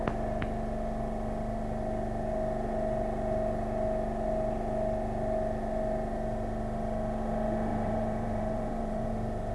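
Electro-hydraulic concrete compression testing machine running with a steady hum while it loads a 150 mm concrete cube toward its failure load. A few small clicks in the first second.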